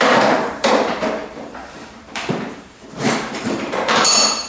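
Metal tools and parts being handled: irregular scraping and clattering, with a ringing metallic clink near the end.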